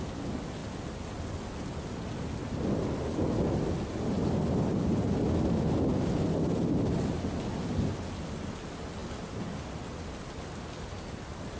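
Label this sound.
thunderstorm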